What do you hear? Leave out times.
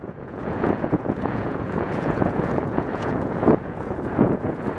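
Wind buffeting the microphone of a helmet-mounted camera on a moving horse, with the horse's hoofbeats on grass underneath, loud throughout with irregular gusts and knocks.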